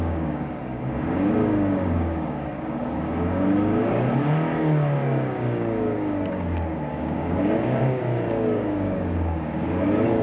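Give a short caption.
Volvo XC60 D4's 2.0-litre four-cylinder twin-turbo diesel being revved repeatedly while parked, heard from inside the cabin, its pitch rising and falling with each rev.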